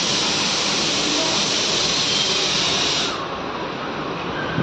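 Rain falling with a steady hiss that drops in level about three seconds in. Near the end, gusts of strong wind buffet the microphone with low rumbles.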